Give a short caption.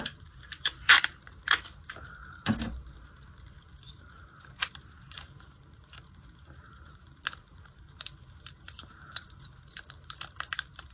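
Clear tape, a plastic drinking straw and a wooden craft stick being handled and taped together: scattered small clicks and crackles.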